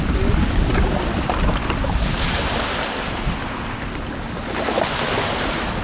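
Wind on the microphone and water washing against a stone quay, rising and falling twice. Light clicks come from a knife working at an oyster shell on the stone, with a sharper knock about four and a half seconds in.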